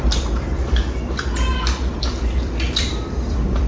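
Close-up eating sounds: scattered wet chewing and lip-smacking clicks as rice and curry are eaten by hand, over a steady low hum.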